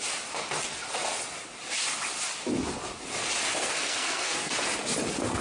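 Vanguard Adaptor 46 camera backpack being handled: nylon shoulder straps and fabric rustling, with small clicks and knocks from the strap fittings, as it is worn on both shoulders and then swung off.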